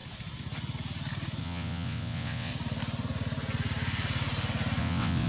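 A small engine running with a fast, even pulse, growing steadily louder.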